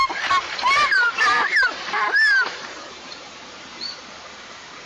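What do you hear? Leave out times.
Juvenile white-tailed eagles calling on the nest.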